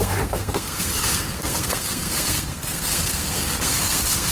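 Dry straw rustling softly as hands gather and work it into a bundle, with a few light crackles.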